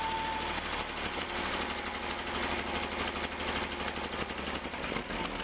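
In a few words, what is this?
truck engine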